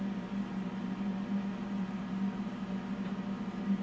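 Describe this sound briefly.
Steady electric hum of a K40-type desktop laser cutter's fans running.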